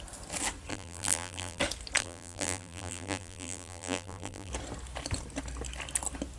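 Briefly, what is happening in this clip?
Close-miked eating sounds: a person chewing food, with many quick, irregular clicks and smacks from the mouth.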